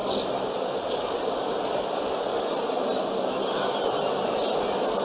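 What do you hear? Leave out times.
A large congregation praying aloud all at once: a dense babble of many voices, no single one standing out, growing gradually louder.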